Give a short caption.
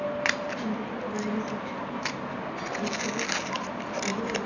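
Wrapper of an egg-shaped lip balm being peeled and torn off by hand.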